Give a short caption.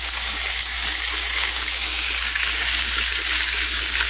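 Hot oil sizzling steadily around breaded fillets frying in a pan.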